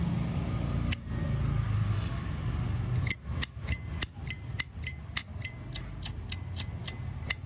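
Zippo Armor lighter with its thick-walled case, its hinged lid snapped open and shut again and again: a run of about fourteen sharp metallic clicks, about three a second, each with a short ring, after a single click about half a second in.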